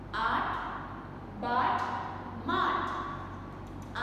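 Speech only: a woman's voice saying words aloud in short separate utterances, about one a second.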